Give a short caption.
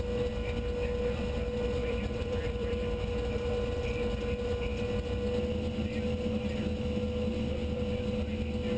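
Turbocharged 351 small-block Ford V8 in a Fox-body Mustang drag car running at a steady idle, heard from inside the cabin.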